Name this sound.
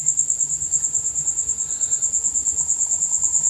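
cricket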